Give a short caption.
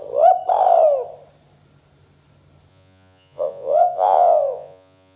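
Spotted dove cooing.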